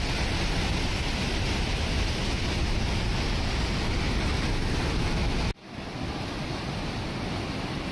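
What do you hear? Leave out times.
Muddy floodwater pouring over a dam's spillway and churning below it: a loud, steady rush of water with a deep rumble.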